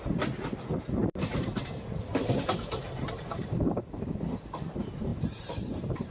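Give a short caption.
Indian express passenger train running, heard from the coach: a steady rumble with wheels clicking over the rails.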